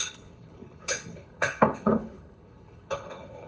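Metal slotted spoon scraping and clinking against a ceramic bowl and the pan as diced tomatoes are scooped out into browned ground beef. The clinks and scrapes come at uneven intervals, the sharpest about one and a half seconds in.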